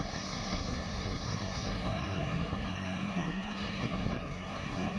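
Compact rice combine harvester's engine running steadily under load as it cuts and threshes lodged, flattened rice, a constant hum under the broad whirr of the cutting and threshing machinery.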